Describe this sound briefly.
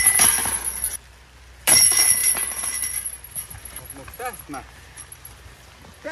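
Disc golf basket chains struck by flying discs.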